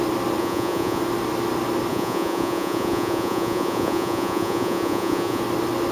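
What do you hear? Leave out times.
Steady background hiss with a constant low hum, like a running fan or electrical room noise; no sound from the brushwork stands out.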